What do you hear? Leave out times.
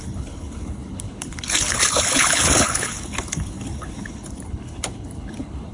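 Water sloshing and splashing against the side of a kayak in several short bursts, with sharp knocks and clicks from handling on the hull.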